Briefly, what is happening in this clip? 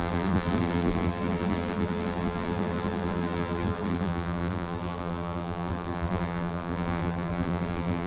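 Wind rushing over the helmet camera's microphone while riding, over the steady drone of a Suzuki Bandit 650's inline-four engine.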